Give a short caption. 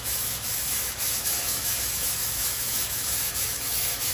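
Gloved hand rubbing wet steel sheet in dilute muriatic acid, scrubbing mill scale off the surface: a steady swishing scrub of repeated strokes, over a steady low rumble.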